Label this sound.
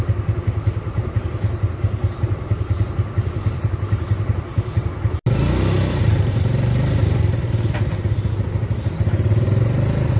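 motorcycle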